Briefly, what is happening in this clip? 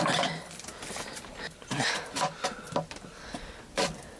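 Metal cooking pots and utensils clattering.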